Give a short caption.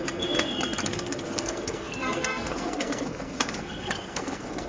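A flock of fancy pigeons in a loft cooing together, a continuous chorus of many overlapping coos.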